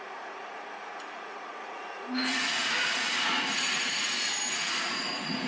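The 1911 forward triple-expansion steam engine of SS Chief Wawatam turning over with a steady mechanical hum. About two seconds in, a much louder rushing, clattering sound with several high ringing tones sets in and keeps going.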